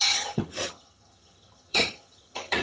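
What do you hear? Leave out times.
Metal kitchen utensil scraping and clinking against a vessel in short, separate strokes with brief quiet gaps between them.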